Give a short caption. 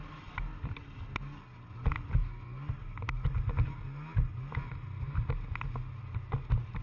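Snowmobile engine under way.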